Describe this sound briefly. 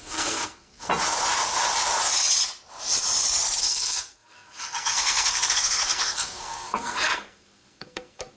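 Compressed-air blow gun blowing out an aluminium valve profile: four hissing blasts of air with short gaps between them.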